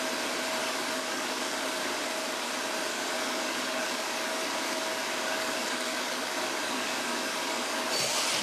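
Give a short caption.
Mazak Integrex 200SY CNC turning and milling centre running, a steady mechanical hum and whine with several fixed tones. Short bursts of hiss come through a few times.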